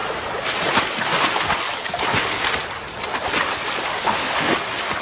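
Shallow river rushing over stones, with irregular splashes of bison hooves wading through the water.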